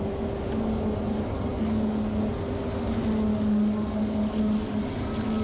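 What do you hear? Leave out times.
Concrete pump running under load as concrete is pushed through the rubber end hose into the forms.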